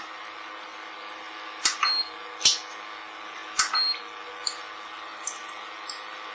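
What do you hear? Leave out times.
Semolina (suji) dahi vadas deep-frying in hot oil in a steel kadai.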